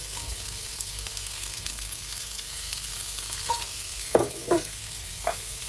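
Sliced onions hitting hot oil in a cast-iron pot, sizzling at once and then frying with a steady hiss.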